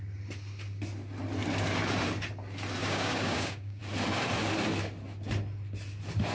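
Cardboard box loaded with junk dragged across a concrete floor: three long scrapes, then two knocks, over a steady low hum.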